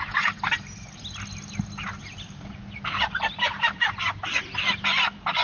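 White meat chickens clucking in short, rapid calls as they are grabbed in the pen: a few calls about half a second in, then a quick run of them in the second half.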